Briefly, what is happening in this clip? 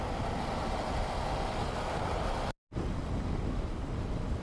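KTM 250 Adventure single-cylinder motorcycle on the move: steady engine and road noise under heavy wind rush on a helmet-mounted microphone.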